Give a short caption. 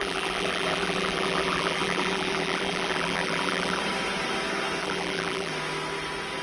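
iRobot Roomba robot vacuum running on a wooden parquet floor: a steady whir of its motor and brushes with a few humming tones.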